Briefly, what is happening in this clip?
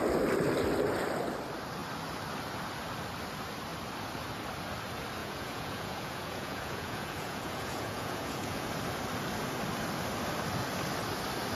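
Rain-swollen creek rushing over rocks, a steady loud rush of water.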